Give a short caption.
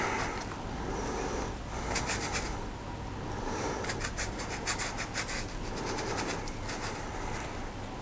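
Small paintbrush scratching and dabbing paint onto a polystyrene sheet in many short, irregular strokes, faint.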